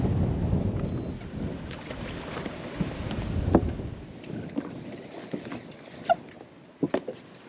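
Wind buffeting the microphone, a dense rumble that drops away about four seconds in. After that it is quieter, with a few sharp clicks and knocks.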